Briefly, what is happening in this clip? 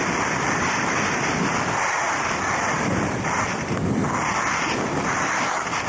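Steady rushing noise of skiing downhill while filming: skis sliding over the snow, with wind on the microphone.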